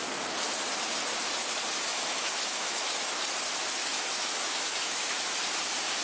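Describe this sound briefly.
Heavy rain pouring down steadily, a dense, even hiss of downpour.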